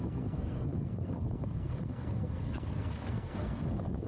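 A large engine runs with a steady low rumble, with wind buffeting the microphone.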